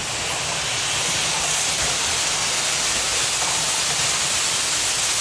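Steam hissing steadily from a small saddle tank steam locomotive, growing louder and then stopping abruptly near the end, with a low rumble underneath.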